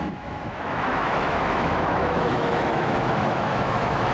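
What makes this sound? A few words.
road traffic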